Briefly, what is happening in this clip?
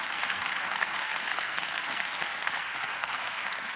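Audience applauding steadily, faint and even.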